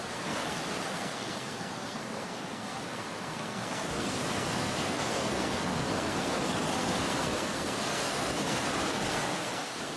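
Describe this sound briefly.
Ocean surf.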